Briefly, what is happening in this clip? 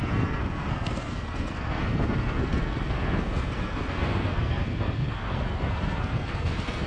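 Onboard riding sound of a Honda CRF250L single-cylinder trail bike: heavy wind buffeting and rumble over the engine on a gravel road.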